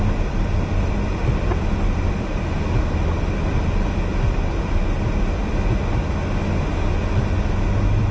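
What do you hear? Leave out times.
Car engine and tyre noise heard from inside the cabin while driving on a snow-covered road: a steady drone with a constant rush of road noise.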